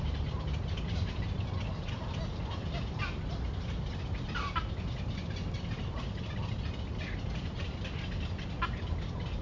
大安森林公園, 大安區 Taipei City - Bird calls
Bird calls, in the Park, Traffic noise, Ecological pool
Zoom H2n MS+XY
Taipei City, Taiwan